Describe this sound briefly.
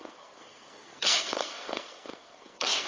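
AK-47 rifle shots.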